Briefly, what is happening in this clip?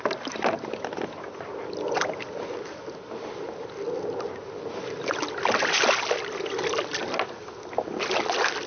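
Hooked European sea bass splashing at the surface beside a kayak, with water washing against the hull and scattered sharp clicks and knocks.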